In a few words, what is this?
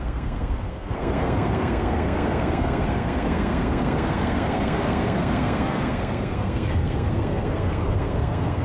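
ambient noise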